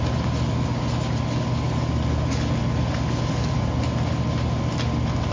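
Folded paper slips rustling in a cloth drawstring bag as one is drawn out, then crinkling as it is unfolded near the end, over a steady low hum.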